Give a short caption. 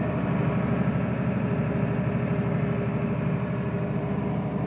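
Cummins diesel engine of a 100 kVA generator set running steadily inside its sound-attenuated enclosure, a constant even hum.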